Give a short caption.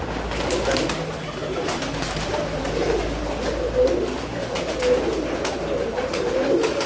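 A flock of domestic pigeons cooing together, many overlapping calls at once, with scattered sharp wing claps and flaps as birds fly and land on the perches.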